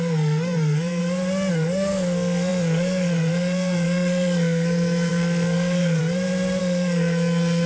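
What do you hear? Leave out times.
FPV racing quadcopter's brushless motors and propellers buzzing as it holds near a hover, heard from its onboard camera, the pitch wavering slightly with small throttle corrections.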